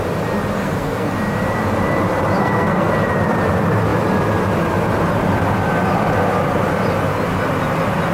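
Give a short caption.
Twin-engine jet airliner on final approach with gear down: a steady engine rumble topped by a thin whine that slides a little lower in pitch, growing slightly louder as it nears.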